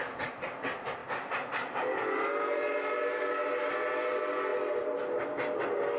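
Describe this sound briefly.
Ex-Canadian National 0-6-0 steam locomotive No. 7470 working toward the listener.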